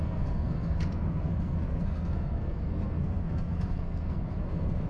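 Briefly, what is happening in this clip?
Volvo FH540 truck cruising on the highway: a steady low drone from its 13-litre six-cylinder diesel, mixed with tyre and road noise, holding an even speed.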